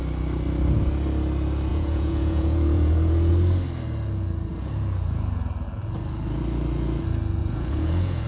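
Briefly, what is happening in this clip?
Motorcycle engine running and revving as it rides through soft sand, its pitch rising and falling unevenly.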